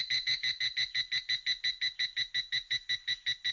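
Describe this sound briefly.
A frog calling.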